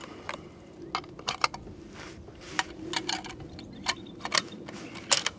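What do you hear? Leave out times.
An irregular string of a couple of dozen sharp, light clicks and ticks over a faint steady low hum.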